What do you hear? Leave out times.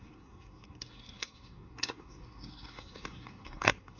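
Scattered sharp clicks and light knocks as small brass cable-gland fittings and a plastic parts packet are handled.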